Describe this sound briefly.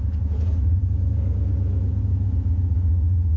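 Off-road vehicle's engine running steadily at a low, even rumble, heard close up from a hood-mounted camera while the vehicle sits on a steep rock climb.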